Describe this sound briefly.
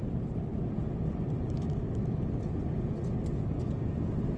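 Steady low rumble of jet airliner cabin noise, engines and airflow droning evenly, with a few faint clicks.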